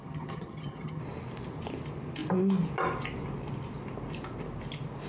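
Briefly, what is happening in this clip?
Close-up eating sounds.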